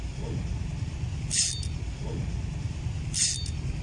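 Two short, bright metallic clinking bursts from a spinning fishing reel, a little under two seconds apart, over a steady low rumble.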